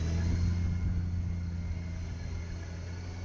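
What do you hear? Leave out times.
Honda Gold Wing touring motorcycle engine running at low, steady revs as the bike is ridden slowly through tight cone turns.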